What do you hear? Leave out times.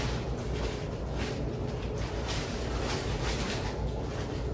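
Plastic packaging rustling and crinkling as it is handled: a poly mailer bag and the plastic wrap around a laptop sleeve.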